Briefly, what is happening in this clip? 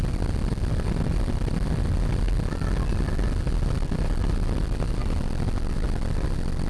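Jet airliner's wing-mounted turbofan engines at takeoff power, with the wheels rumbling along the runway, heard from inside the cabin: a loud, steady noise, heaviest in the low rumble.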